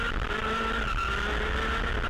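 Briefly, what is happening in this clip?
Racing kart's two-stroke engine heard from onboard, very loud, its pitch rising and falling as the kart accelerates and slows through the corners, over a heavy low rumble of wind on the microphone.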